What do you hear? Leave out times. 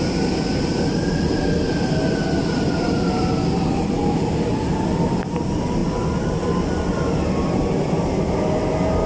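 Cabin noise inside a moving MRT-3 light-rail carriage: a steady rumble of the train running along the elevated track.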